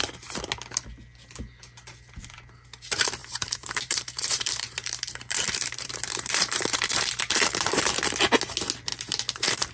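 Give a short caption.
Foil wrapper of a Panini Hoops basketball card pack crinkling and tearing.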